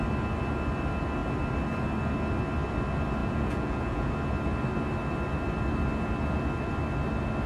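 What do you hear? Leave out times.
Airbus A320's CFM56-5B turbofan engines at climb thrust heard from inside the cabin: a steady rushing roar with several steady high tones over it, the fan's buzzsaw noise.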